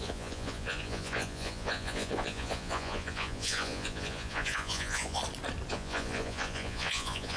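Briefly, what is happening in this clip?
A person biting and chewing food, including a grilled chicken skewer, close to a sensitive microphone: many small, sharp wet mouth clicks and smacks scattered over a quiet background.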